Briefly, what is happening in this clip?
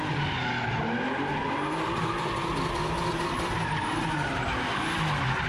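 Turbocharged BMW 328's straight-six engine revving up and down over and over as the car drifts in circles, its rear tyres squealing and scrubbing continuously on the asphalt.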